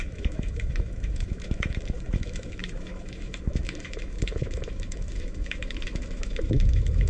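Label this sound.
underwater water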